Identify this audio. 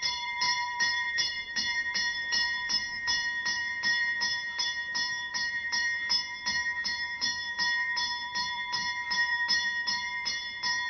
Sound effects > Vehicles
isbil02 kort
the ice cream truck
cream, ice, truck